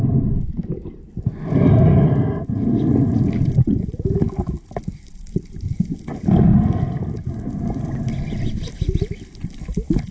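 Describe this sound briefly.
Underwater sound picked up by a diver's camera.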